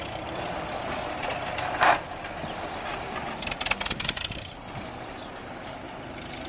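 1943 Farmall M's four-cylinder engine running at low speed as the tractor drives by, fading about four and a half seconds in as it moves off and growing louder again near the end. A short, louder burst comes about two seconds in.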